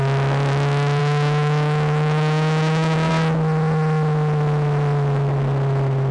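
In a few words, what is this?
race car engine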